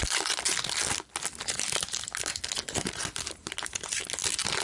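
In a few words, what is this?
card pack wrapper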